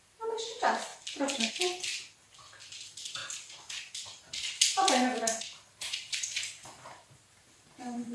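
A small dog sniffing in quick, repeated bursts while searching for a scent. Two short, high-pitched vocal sounds that slide down in pitch come about a second in and about five seconds in.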